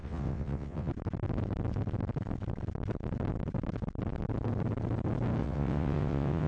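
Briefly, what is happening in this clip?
Motorcycle engine running at road speed under heavy wind rush over the microphone.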